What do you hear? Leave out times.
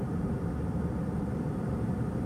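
Airbus A320 jet engines heard from inside the cabin during the climb after takeoff: a steady low drone and rumble, with a few faint steady tones above it.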